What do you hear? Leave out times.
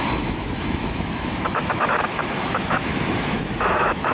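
Boeing 747-400 freighter's jet engines running at low thrust as it taxis close by, a steady rushing noise with a faint high whine fading early on. Over it come repeated bursts of rapid clicking and rattling.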